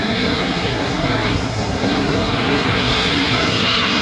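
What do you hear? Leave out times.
Boeing 767-300ER freighter's twin jet engines on landing approach, growing louder as it comes near and passes by.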